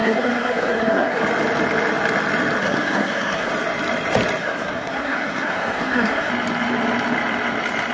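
HO scale model diesel switcher running along the track with a steady, quiet mechanical hum from its motor and drive. A single sharp click comes about four and a half seconds in.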